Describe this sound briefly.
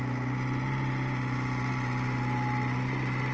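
Diesel engines running steadily as a Caterpillar crawler excavator loads soil into tractor trolleys, with a tractor idling beside it, and a steady high whine over the engine hum.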